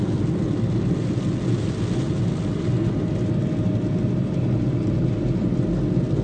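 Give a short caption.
Steady road and engine noise inside a moving car's cabin, with the tyres running on a rain-soaked road.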